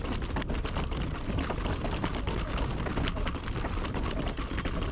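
Mountain bike descending a rough, narrow trail: a steady roar of wind buffeting the camera's microphone under many small knocks and clatters as the tyres and frame rattle over bumps and stones.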